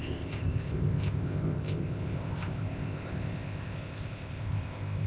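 Steady low engine rumble, wavering slightly in pitch and level, with a few faint clicks.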